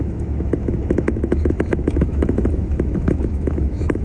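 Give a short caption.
Vehicle driving over a gravel dirt track.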